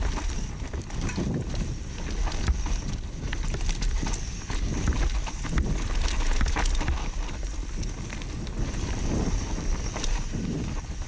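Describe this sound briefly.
Mountain bike descending a dirt singletrack: wind buffeting the camera's microphone, with tyres rolling over dirt and loose stones and the bike rattling over bumps.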